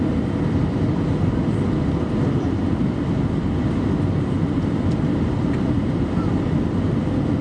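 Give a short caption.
Steady cabin noise inside an Airbus A319-112 descending to land: the low roar of its CFM56 turbofan engines and the rush of air along the fuselage, with a faint steady hum through part of it.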